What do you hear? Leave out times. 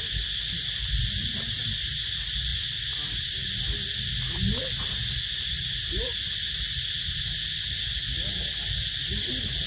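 Steady high-pitched drone of insects, with a few faint low hooting calls now and then.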